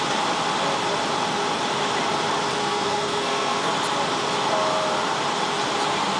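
Steady cabin noise of a Boeing 757 descending on approach: jet engine and rushing airflow heard from a window seat over the wing, with a faint steady hum underneath.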